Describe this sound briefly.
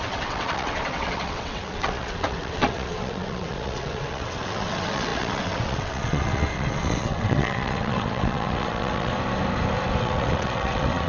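Road noise heard from a moving car: a steady low rumble.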